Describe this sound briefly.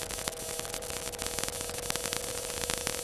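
Stock race car running at speed, heard from inside the car through an onboard camera as a steady hiss with a constant engine tone underneath.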